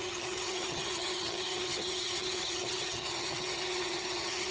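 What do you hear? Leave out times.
DeWalt 20-volt cordless vacuum running steadily with a constant motor whine, drawing air and loosened debris up through a clogged windscreen cowl drain tube.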